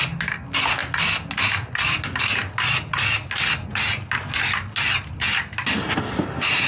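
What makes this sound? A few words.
spray can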